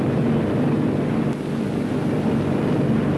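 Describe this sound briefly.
Aircraft engines running steadily, a loud continuous drone.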